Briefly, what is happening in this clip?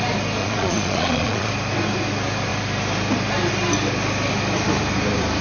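Indistinct voices of people talking in the room over a steady low hum.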